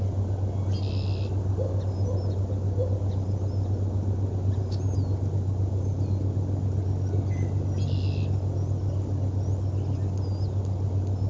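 Steady low hum throughout, with faint scattered chirps of small songbirds and two short buzzy notes, about one and eight seconds in.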